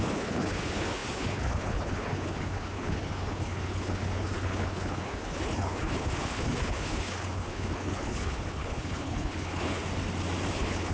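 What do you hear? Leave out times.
Choppy sea and breaking surf washing continuously, with wind buffeting the microphone.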